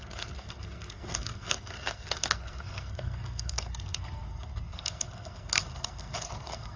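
Irregular crisp crackling and tearing sounds of food being prepared, with one sharp crack about five and a half seconds in.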